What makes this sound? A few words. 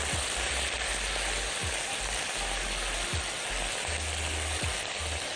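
frying meat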